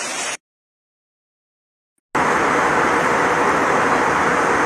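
Floodwater rushing for about half a second, then cut off into two seconds of silence, followed by the steady, loud noise of an airplane cabin in flight.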